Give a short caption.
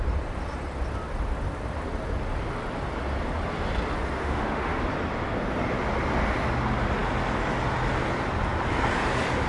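City road traffic.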